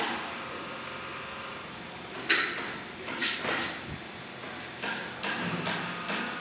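Irregular knocks and clatter, several short sharp ones with the strongest about two seconds in, over a faint steady hum.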